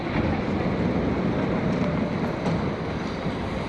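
Metro train running at the platform: a steady low noise that grows a little louder about half a second in.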